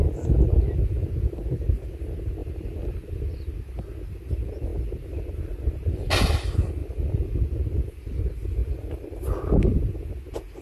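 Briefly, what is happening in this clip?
Wind noise on the microphone.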